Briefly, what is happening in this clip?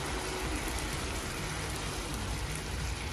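Steady simmering noise from a pan of chicken adobo on a gas stove while coconut milk is poured into it, an even hiss with a low rumble underneath.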